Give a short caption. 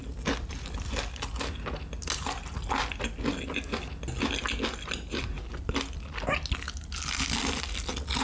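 Close-miked crunching bites and chewing of crispy fried chicken coated in nacho chip crumble.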